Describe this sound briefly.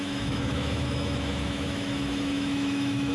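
Vacuum cleaner running steadily with a constant hum, its hose nozzle held over a small rocket stove's chimney to draw air through the fire.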